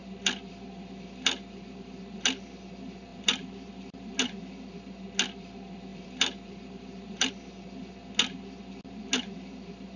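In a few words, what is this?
timer tick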